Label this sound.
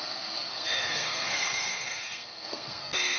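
jointer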